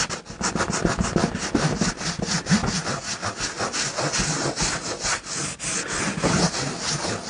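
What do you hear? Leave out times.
Cloth rag with polish being rubbed over glossy printed cardboard: faint, steady rubbing in quick repeated strokes.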